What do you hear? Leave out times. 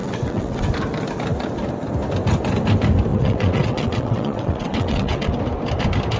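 A 7½-inch gauge live steam locomotive and its train of riding cars rolling away along the track.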